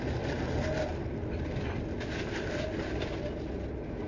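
Steady street background noise with motorbike traffic hum, and a few light clinks from the soto stall about a second in and again around two and a half seconds.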